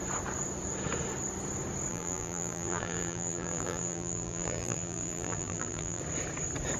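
Crickets chirping in a continuous high trill, over a low steady hum and a few faint clicks.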